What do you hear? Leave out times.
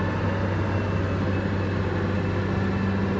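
Dresser motor grader's diesel engine running steadily under load while the blade grades dirt.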